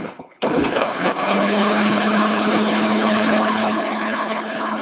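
Countertop jug blender chopping raw carrot with orange juice and a thyme infusion. A short burst comes first, then after about half a second the motor starts again and runs steadily, its hum settling a little higher about a second in.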